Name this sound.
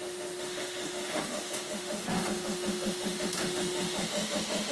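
machine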